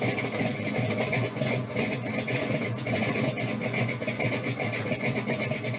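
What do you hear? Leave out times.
Car engine running steadily, with a rapid, uneven pulse.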